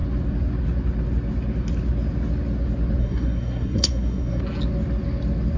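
House furnace running with a steady low hum. There is a sharp click about four seconds in as a hand picks a diecast toy car off its display turntable.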